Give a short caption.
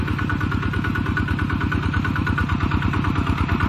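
Kubota RT-120 walking tractor's single-cylinder diesel engine chugging steadily under load while pulling a plough through soil, growing gradually louder as it comes closer.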